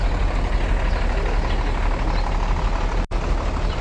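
Steady city street traffic noise: a continuous low rumble of passing vehicles, buses and trucks. The sound cuts out for an instant a little over three seconds in.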